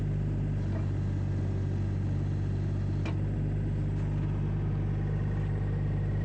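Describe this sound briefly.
John Deere 35D mini excavator's Yanmar diesel engine idling.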